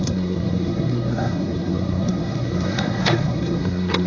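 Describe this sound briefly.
A small generator engine running with a steady hum. Occasional sharp clicks and knocks from handling.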